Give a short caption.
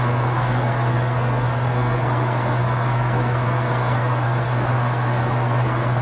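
Hot air rework station blowing steadily: a constant rush of air with a low hum, reflowing the fluxed solder balls on a reballed BGA chip so they settle back into place.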